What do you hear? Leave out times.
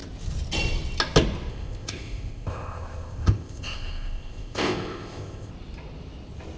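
Manual belt finger-punching machine worked by hand: irregular metal clunks and knocks as its lever and clamp bar are moved.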